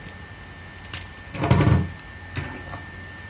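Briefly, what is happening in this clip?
K'nex plastic rods and connectors clicking and rattling as they are handled and snapped together, in scattered clusters, followed later by a few single sharp clicks. A faint steady high whine runs underneath.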